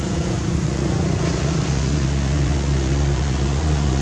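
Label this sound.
engine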